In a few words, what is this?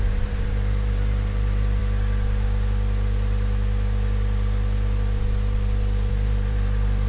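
hum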